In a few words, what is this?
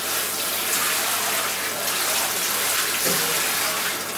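microwave oven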